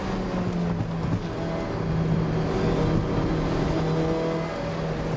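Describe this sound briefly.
Supercharged car engine (9.7 psi boost) heard from inside the cabin, pulling hard on a twisty road.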